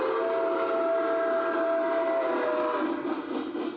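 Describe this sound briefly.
A model steam locomotive's onboard sound system plays a steady chuffing.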